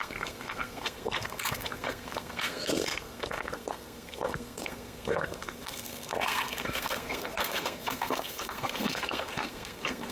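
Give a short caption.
A person eating close to the microphone.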